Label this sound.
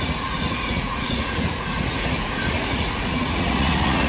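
train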